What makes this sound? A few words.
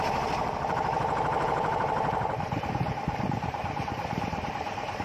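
boat engine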